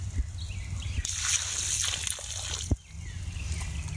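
Water tipped out of a small plastic cup, splashing and trickling into shallow pond water for about a second and a half, ending in a sharp knock.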